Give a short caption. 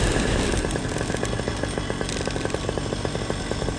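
Paramotor's two-stroke engine running at idle, a fast even chugging beneath a steady rush of wind.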